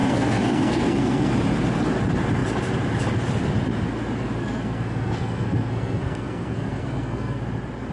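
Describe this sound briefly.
CrossCountry Voyager diesel multiple unit approaching and running close by: a steady diesel engine hum under a wide rumble.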